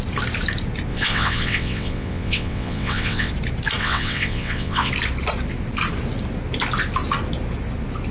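Water splashing and dripping in a wooden basin as hands work in it: a scatter of small irregular drips and splashes, two of them louder about one and three and a half seconds in.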